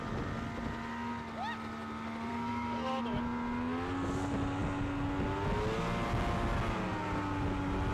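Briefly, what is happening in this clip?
Snowmobile engine running under way, its pitch rising and falling again and again as the throttle opens and eases.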